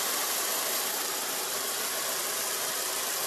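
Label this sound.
combine harvester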